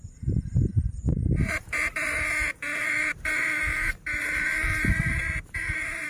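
Feet and shocker poles splashing through shallow water, then from about a second and a half in a battery-powered electric fish shocker buzzing steadily as it discharges into the ditch water, cutting out briefly a few times.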